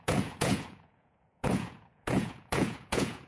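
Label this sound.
rifle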